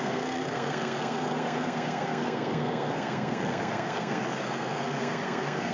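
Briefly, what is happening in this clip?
Engines of several old-iron modified demolition derby cars running and revving at once, a loud continuous mix of wavering engine notes.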